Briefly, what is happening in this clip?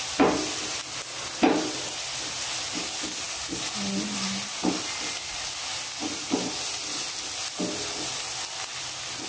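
Chopped onion and garlic sizzling in hot oil in a nonstick frying pan.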